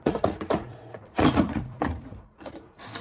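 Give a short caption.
Queen Made air fryer's basket handled with plastic clunks and rattles, slid shut.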